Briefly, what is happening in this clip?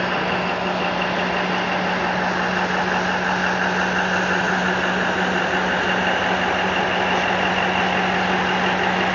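An Indian Railways passenger train's coaches roll past on the track with a continuous rumble and clatter of wheels on rail.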